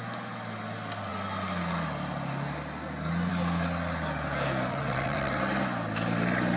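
White Nissan Patrol 4x4's engine working up a rutted dirt climb, its revs rising and falling over and over as the driver feeds throttle, growing louder about three seconds in as the truck comes up the slope.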